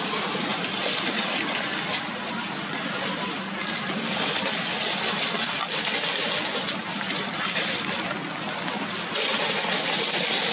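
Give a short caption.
Dry fallen leaves rustling and crunching in irregular bursts.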